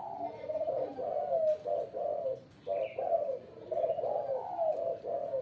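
Spotted doves cooing, one rolling coo phrase after another with short pauses between. The coos come from two decoy males set face to face in a rivalry contest.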